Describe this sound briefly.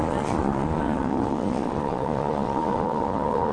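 MTR Ma On Shan line C-Train electric multiple unit running between stations, heard from inside the car. There is a steady rumble of wheels on the track under a held electric motor whine.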